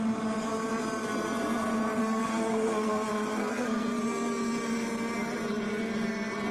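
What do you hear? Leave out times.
Radio-controlled racing boats' engines running at high revs, several engine tones overlapping and wavering in pitch as the boats race and turn.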